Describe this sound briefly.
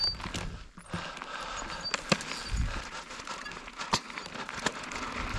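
Mountain bike riding down a rough trail: tyres on dirt and rock, with dense rattling and clicking from the bike.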